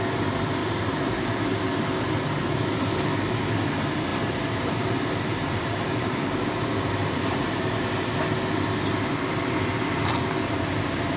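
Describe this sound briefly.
Steady mechanical hum of a fan or motor running.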